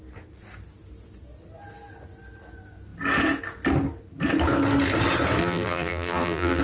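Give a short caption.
Sewing machine stitching in stop-start runs.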